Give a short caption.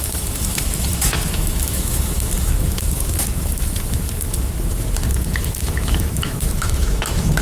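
Kitchen handling sounds over a steady crackling, sizzling background.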